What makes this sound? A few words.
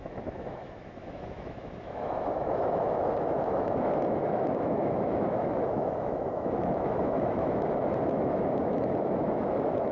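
wind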